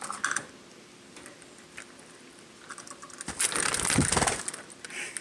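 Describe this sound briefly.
A budgerigar's beak tapping and nibbling at the phone: scattered light clicks.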